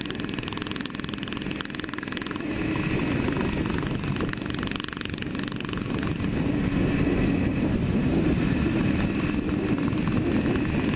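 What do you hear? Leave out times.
Yamaha RD400's two-stroke parallel-twin engine running under way on the road.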